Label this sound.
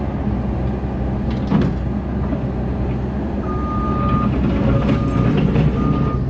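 track loader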